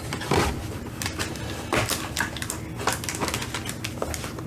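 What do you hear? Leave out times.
Cardboard trading-card box being opened and its plastic-cased card handled.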